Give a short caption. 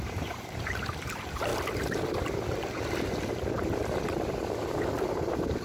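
Shallow seawater sloshing and splashing close to the microphone, over a low rumble of wind on the microphone.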